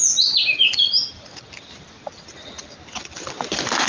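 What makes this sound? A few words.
bird, leaf rustling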